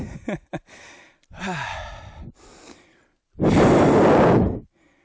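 A man breathing out hard with effort as he works through repetitions: three forceful exhales about two seconds apart. The second has a low falling sigh in it, and the last, about three seconds in, is the loudest and longest.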